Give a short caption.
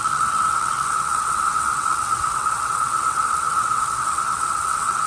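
Chorus of Brood II periodical cicadas (Magicicada): many males calling together in one steady, unbroken high drone, with a low rumble underneath.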